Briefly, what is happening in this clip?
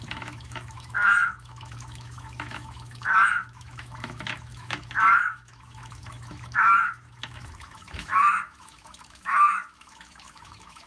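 Male pacman frog giving its breeding call.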